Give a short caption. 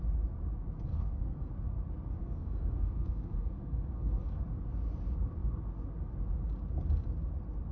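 Steady low rumble of road and engine noise inside a moving car's cabin, with a few faint ticks along the way.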